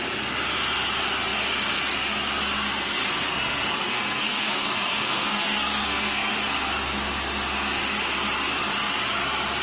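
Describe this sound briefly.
Handheld electric polisher with a foam pad running steadily against a truck's painted steel hood, a continuous whirring hum as it polishes the paint.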